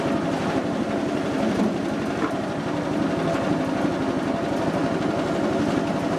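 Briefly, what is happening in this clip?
Small petrol engine running steadily with a fast even pulse, belt-driving a soybean splitting and dehulling machine.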